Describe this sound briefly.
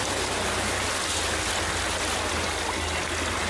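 Water rushing and splashing along the hull of a moving motorboat, over the steady low hum of its engine.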